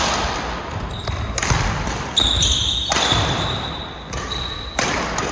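Badminton rally: rackets strike the shuttlecock with a sharp hit every second or so, and shoes squeak on the court floor between hits.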